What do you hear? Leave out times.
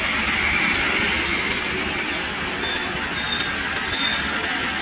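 Food deep-frying in a pot of hot oil, a steady sizzle and hiss.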